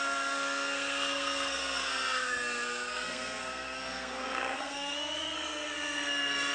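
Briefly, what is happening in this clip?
Radio-controlled model helicopter flying overhead: its small nitro engine and rotors give a steady high-pitched whine.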